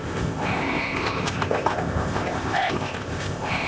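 Livestock calling in a market: two long, drawn-out cries, the first about half a second in and the second starting near the end, over a murmur of voices.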